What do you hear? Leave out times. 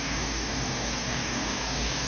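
Steady hiss of a pot of noodles at a boil on a gas stove.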